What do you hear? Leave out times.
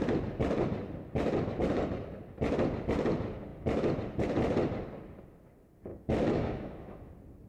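Fireworks and firecrackers going off in a long series of sharp bangs, each with an echoing tail.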